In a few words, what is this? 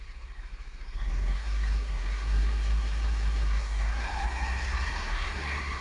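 go-kart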